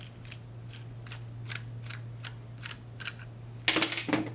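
Small Phillips screwdriver backing screws out of a plastic injector faceplate: a run of light clicks, about three a second, over a steady low hum. Louder handling noise from the plastic parts comes near the end.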